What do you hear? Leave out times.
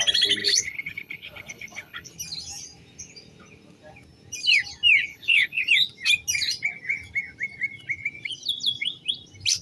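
Male cucak ijo (green leafbird) singing in phrases of rapid repeated sharp, chopping notes, with short pauses between the phrases.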